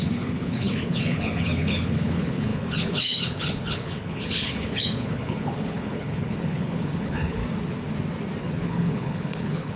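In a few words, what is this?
parakeet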